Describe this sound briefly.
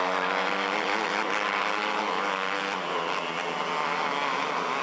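Several 250-class winged micro sprint car engines running at high revs on a dirt oval, their pitches wavering up and down as the cars lap through the turns.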